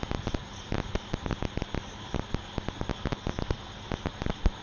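Irregular, rapid clicks and taps, several a second, from drawing on screen, over a steady electrical hum and hiss.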